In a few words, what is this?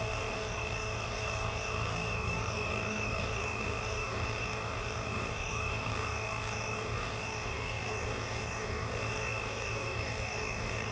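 tire inflator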